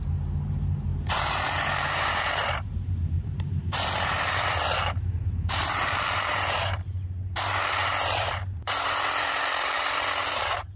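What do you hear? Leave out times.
Saker 20-volt cordless grass shear cutting long grass.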